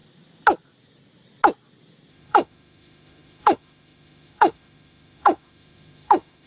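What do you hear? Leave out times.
Recorded watercock calls.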